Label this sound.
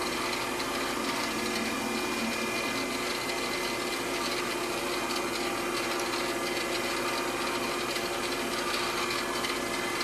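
metal lathe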